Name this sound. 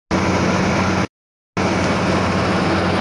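vehicle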